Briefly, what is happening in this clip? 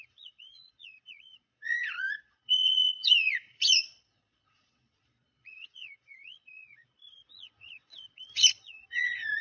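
Oriental magpie-robin (kacer) singing: varied whistled phrases of sharp rising and falling notes, in bursts separated by short pauses.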